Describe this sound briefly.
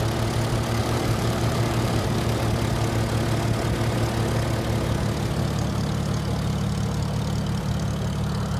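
McCormick-Deering W-4 tractor's four-cylinder gasoline engine idling steadily.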